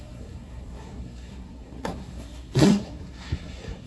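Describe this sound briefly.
Knocks against the pickup's body and aluminum topper.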